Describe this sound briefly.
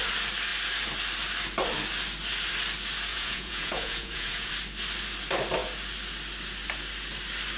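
Vegetables and shiitake mushrooms sizzling as they stir-fry in a hot wok, a steady frying hiss.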